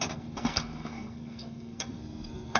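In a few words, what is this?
espresso machine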